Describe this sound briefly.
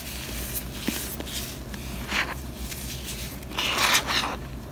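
Powdery slab of Comet and Ajax scouring powder mixed with gym chalk being crumbled and squeezed between fingers: a faint dry crackle and sifting, with a few louder short crunches as chunks break.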